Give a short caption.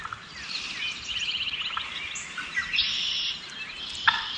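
Songbirds singing in the spring woods.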